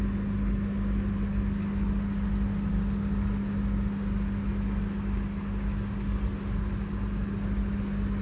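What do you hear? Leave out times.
A steady machine hum: a low rumble with one strong, unchanging mid-low tone, holding level throughout.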